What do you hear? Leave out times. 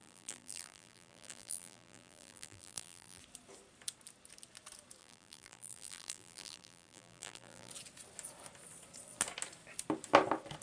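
Vinyl electrical tape being peeled off the roll and wrapped around a wire splice: short crackling peels and rustles with scattered handling clicks.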